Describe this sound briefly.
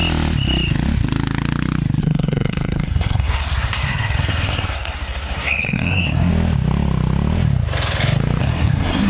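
Enduro dirt bike engines revving hard and unevenly as riders climb a forest trail, the pitch rising and falling with the throttle.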